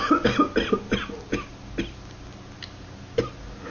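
A man coughing into his hand: a fit of quick coughs in the first second and a half, then two single coughs later.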